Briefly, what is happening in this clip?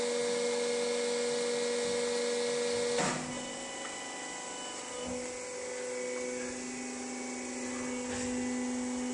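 Durma HAP 2580 CNC hydraulic press brake cycling empty in automatic: the hydraulic pump's steady hum changes pitch and loudness as the ram goes through its stroke and holds at full pressure.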